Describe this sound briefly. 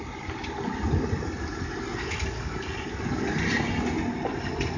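4x4 SUV engine working at low speed under load as it crawls up a rocky chalk ledge, with stones crunching and knocking under the tyres.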